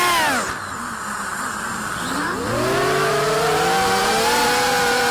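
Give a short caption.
FPV quadcopter's electric motors and propellers whining, heard from the quad's onboard camera. The pitch shifts up and down with the throttle.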